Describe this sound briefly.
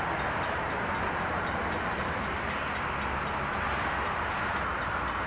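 Calgary C-Train light rail vehicle, a Siemens-Duewag U2, running on the adjacent track as it approaches and passes close by.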